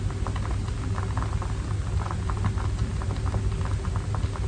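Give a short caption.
Wooden wick of a CrackleWick candle crackling as it burns: a rapid, irregular run of small pops and clicks, like a miniature log fire, over a low steady background rumble.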